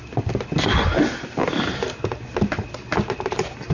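Handling noise: scattered light knocks and clicks with a brief rustle about a second in, as the camera and shoes are moved about.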